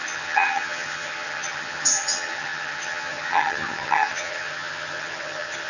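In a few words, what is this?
dog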